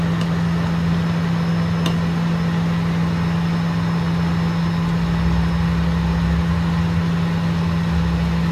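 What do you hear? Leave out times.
A steady hum and hiss from the stovetop, where greens are blanching in a pan of boiling water.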